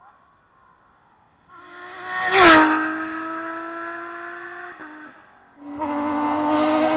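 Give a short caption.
Porsche 911 GT3 rally cars' naturally aspirated flat-six engines at full throttle, in several separate passes with the pitch rising and falling through gear changes and lifts.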